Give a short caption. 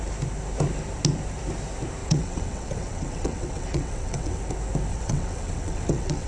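MRT train slowing to a stop at an underground platform.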